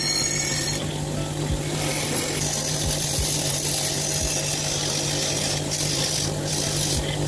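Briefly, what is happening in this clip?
Electric motor spinning a wire wheel brush with a steady hum.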